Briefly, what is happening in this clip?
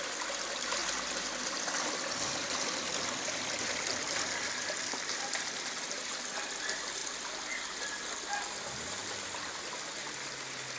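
Water from a rock garden fountain cascading down small stone steps and splashing into its pond: a steady splashing trickle.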